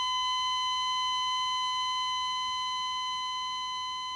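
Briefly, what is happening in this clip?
Patient heart monitor's flatline alarm.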